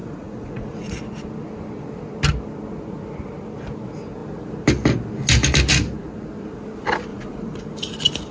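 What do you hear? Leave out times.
Plastic Lego bricks clicking, tapping and scraping in irregular bursts as parts of a Lego airliner model are handled, pulled apart and pressed back together.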